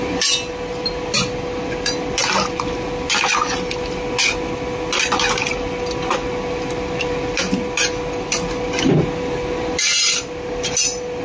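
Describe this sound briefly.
Metal spoon scraping and knocking against the inside of an aluminium pressure cooker as a mutton and potato curry is stirred: a string of short, irregular clinks and scrapes.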